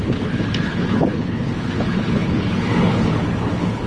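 Wind buffeting the microphone over the steady low drone of a sailboat motoring under way, with water rushing along the hull. A single short thump about a second in.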